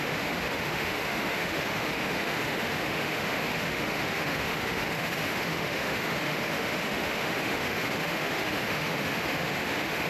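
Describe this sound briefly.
Heavy rain pouring steadily onto grass and trees: a constant, even hiss of a downpour.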